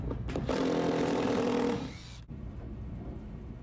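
Milwaukee 12-volt cordless impact driver on a condenser panel screw: a few short blips, then one loud run of about a second that tails off and stops abruptly.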